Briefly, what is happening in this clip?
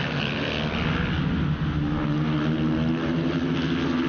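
Several supermoto race motorcycles' engines at racing revs, the pitch climbing and dropping over and over as riders accelerate, shift and brake for corners.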